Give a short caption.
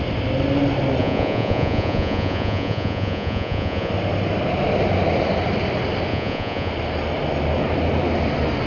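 Motor vehicles driving past one after another, their engines and tyres rising and fading as each one goes by.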